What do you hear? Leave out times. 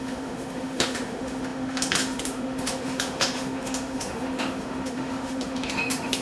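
Light clicks and taps as marinated beef is mixed with a wooden spoon in a stainless steel bowl.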